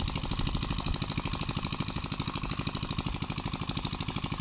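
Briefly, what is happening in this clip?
A small engine running steadily at an even idle, with a fast, regular knocking beat.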